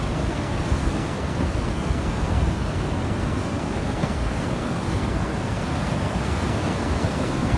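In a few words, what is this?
ocean waves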